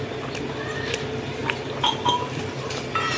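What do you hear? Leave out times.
Close-miked eating sounds: wet chewing, lip smacks and small clicks as pork curry and rice are eaten by hand, with the squish of fingers mixing rice into the curry. A steady low hum sits underneath.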